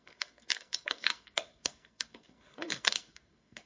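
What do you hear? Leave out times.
Close-up crunching of a mouthful of cornstarch chunks being chewed.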